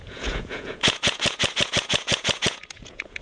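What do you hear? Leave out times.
Airsoft rifle shots.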